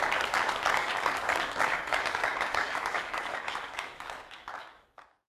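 Audience applauding, a dense patter of many hands clapping that fades and cuts off about four and a half seconds in.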